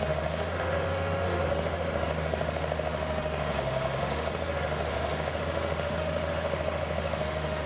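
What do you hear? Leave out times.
Allis-Chalmers D-19 tractor engine running steadily under load while pulling a plow through the field.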